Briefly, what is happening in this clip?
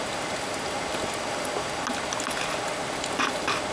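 Underwater sound of a coral reef heard through a submerged camera: a steady hiss with scattered sharp clicks and crackles.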